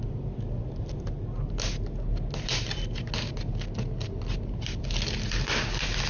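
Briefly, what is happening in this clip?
Plastic shrink wrap being torn and peeled off a DVD case.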